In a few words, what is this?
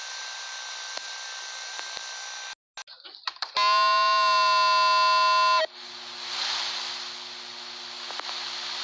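alert tone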